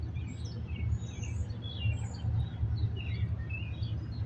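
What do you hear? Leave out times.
Wild songbirds chirping and singing continuously.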